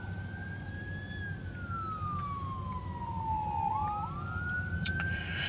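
A faint siren wailing, its pitch sweeping slowly up and down: a long slow fall, then a quick rise again about three and a half seconds in. A single faint click comes about four and a half seconds in.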